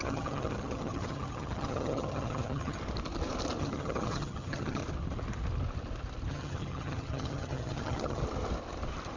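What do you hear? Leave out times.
Mountain bike rolling fast over a rough dirt and gravel trail: tyres rumbling and the bike rattling over stones, with wind rushing over the camera's microphone.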